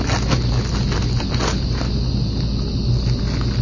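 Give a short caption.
Light rustling and a few sharp clicks from sewing-machine accessories (a plastic bag and metal presser-foot attachments) being handled, over a steady low hum.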